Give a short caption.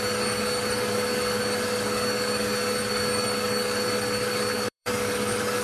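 Vacuum cleaner running steadily: a loud, even rushing noise with a steady whine on top.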